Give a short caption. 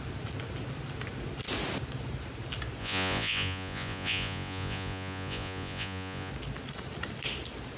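Scissors snip the tip off a plastic piping bag, giving a few sharp, separate clicks.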